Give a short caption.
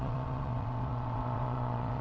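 Sport motorcycle engine running under way, its note rising slowly and steadily.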